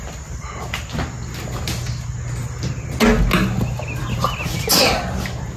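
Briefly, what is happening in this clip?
Wet feathers being pulled by hand from a scalded chicken in an aluminium basin: soft rustling and tearing.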